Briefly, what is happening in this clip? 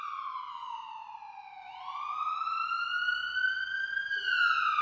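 Ambulance siren.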